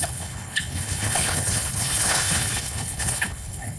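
Young macaques wrestling on grass and dry leaves: scattered scuffling and rustling, with one short high squeak about a second in.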